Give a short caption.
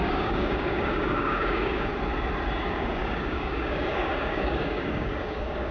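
Small twin-engined business jet's turbofans at takeoff power during the takeoff roll.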